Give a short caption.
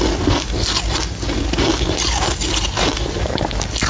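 Soft, powdery ice being bitten and chewed close to a clip-on microphone: dense, irregular crunching and crackling throughout.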